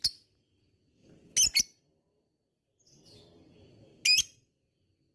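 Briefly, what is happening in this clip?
Blue-mutation peach-faced lovebird giving its long 'ngekek'.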